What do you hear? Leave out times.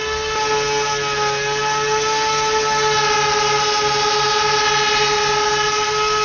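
Electric RC bi-rotor aircraft (Z-2 bi-copter) flying close by: a steady whine from its two motors and propellers over a rushing hiss.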